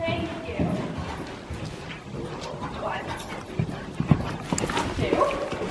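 Horse's hooves striking the sandy arena footing at a canter, with voices in the background.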